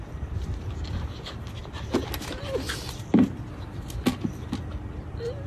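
A puppy panting and making short squeaky whimpers as it scrambles up onto an upturned clay-pot platform. There are a few sharp knocks; the loudest is about three seconds in.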